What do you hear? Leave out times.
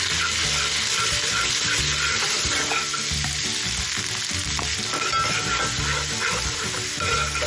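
Garlic butter sauce sizzling steadily in a hot cast iron skillet as it is stirred.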